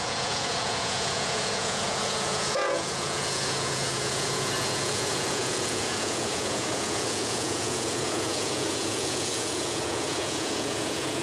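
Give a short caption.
Long double-stack intermodal freight train passing close by: a steady rumble and rattle of wheels and well cars on the rails.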